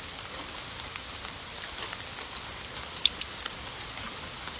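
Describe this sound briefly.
Rain falling on wet stone paving and shallow puddles: a steady hiss with many sharp drop splashes scattered through it.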